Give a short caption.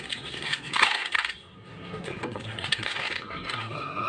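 Paper wrappers of slate pencil packets crinkling and tearing, with slate pencil sticks clattering and clinking into a stainless steel bowl in a long string of sharp clicks and knocks.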